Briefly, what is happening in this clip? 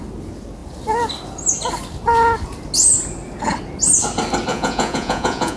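Birds chirping and calling, short scattered notes.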